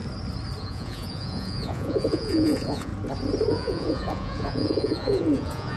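Birds calling: a high, arched call repeats about once a second, and from about two seconds in, lower warbling coos join it.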